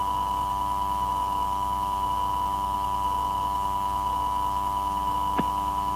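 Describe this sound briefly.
Steady electrical hum with a strong high tone on an air traffic control tower radio recording, with no speech on the channel.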